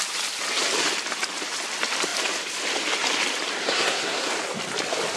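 Dry tussock grass rustling and crackling against the camera and clothing as a hunter pushes and crouches through it, a steady rustle with many small crackles.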